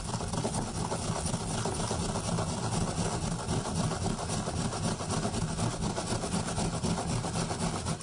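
Peeled carrot rubbed up and down a fine hand grater with a metal grating face, a continuous rasping scrape with one pause of about a second near the end.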